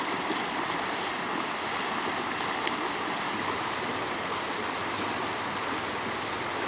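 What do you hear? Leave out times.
Steady rush of running water.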